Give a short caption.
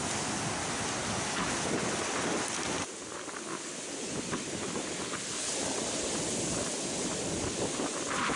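Ocean surf washing onto a sandy beach, with wind buffeting the microphone.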